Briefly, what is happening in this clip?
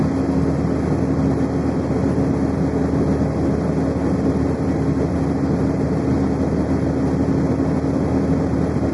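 Engine and tyre drone heard from inside a vehicle travelling at a steady cruising speed, with a constant hum throughout.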